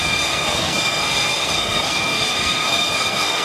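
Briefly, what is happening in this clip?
F-35C's single turbofan jet engine running at idle on the flight deck: loud, steady engine noise with a high whine that holds one pitch.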